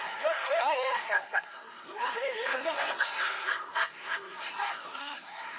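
Onlookers and racers shouting and cheering excitedly, many voices overlapping, with one clear shout of "go!" about halfway through.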